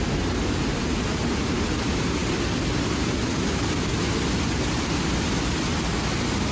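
Waterfall pouring down inside a mountain: a steady, loud rush of water, deepest and heaviest in the low end, with no let-up.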